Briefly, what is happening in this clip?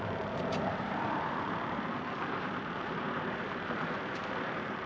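Steady noise of road traffic passing.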